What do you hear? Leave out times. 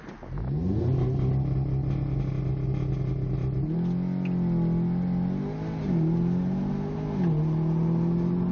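Audi S3 8V's turbocharged 2.0-litre four-cylinder, with its exhaust resonators deleted, accelerating hard: the engine pitch climbs and drops back at each upshift, several times over.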